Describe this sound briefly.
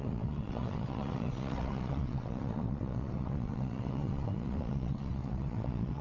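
A car driving along a city road, heard through an outside-mounted camera's microphone: steady wind rush on the microphone and road noise, with a few short, faint high beeps.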